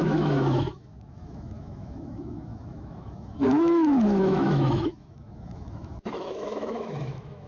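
A lion roaring: a loud roar that slides down in pitch at the start, a second loud one about three and a half seconds in, and a weaker one near the end, with lower, quieter rumbling between them.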